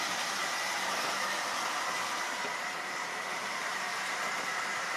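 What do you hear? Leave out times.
Model train running on its track: a steady whine from the locomotive's electric motor over the rattle of the wagon wheels on the rails, swelling a little as the train passes closest.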